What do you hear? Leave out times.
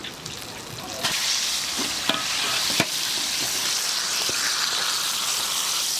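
Battered handmade Korean fried foods (twigim) deep-frying in hot oil, with a steady sizzle and frequent sharp clicks.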